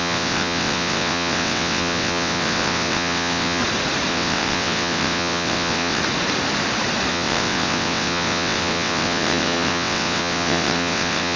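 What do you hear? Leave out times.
Steady rushing roar of Brooks Falls, a low waterfall, and the white-water rapids below it, even and unbroken throughout.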